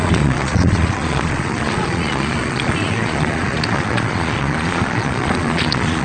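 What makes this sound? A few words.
ambient noise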